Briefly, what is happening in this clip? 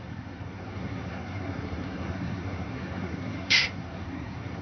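Steady low engine rumble.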